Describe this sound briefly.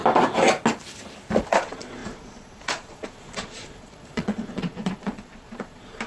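Scattered clicks and knocks of a plastic computer keyboard case being handled and prodded with a flat prying tool.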